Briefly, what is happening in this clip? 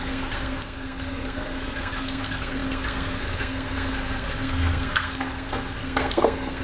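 Cumin seeds sizzling steadily in hot oil in a kadhai, with a steady low hum underneath and a few faint clicks.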